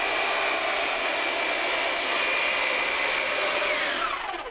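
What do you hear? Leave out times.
Corded electric hedge trimmer running with a steady high motor whine as it trims a conifer hedge.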